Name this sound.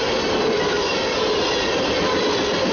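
freight train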